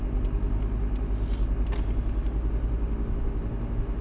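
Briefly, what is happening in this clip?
Cabin noise inside a VW T4 campervan on the move: a steady low engine and road rumble.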